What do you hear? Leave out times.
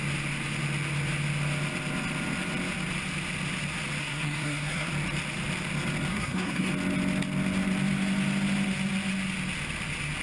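Car engine heard from on board while driving on a circuit.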